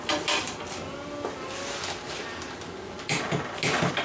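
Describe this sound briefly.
Scattered sharp metallic clicks and clinks, some in quick clusters, as a socket on a torque wrench is fitted onto the fuel nozzles of a Fairchild J44 turbojet's metal fuel manifold ring and the nozzles are tightened.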